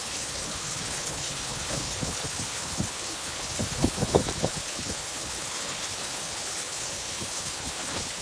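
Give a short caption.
Heavy rain falling steadily.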